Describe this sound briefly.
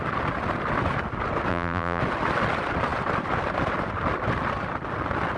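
Wind rushing past a moving car and buffeting the microphone, over a steady road rumble, with slight gusty swells.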